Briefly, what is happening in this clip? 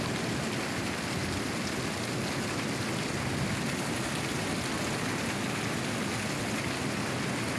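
Heavy downpour.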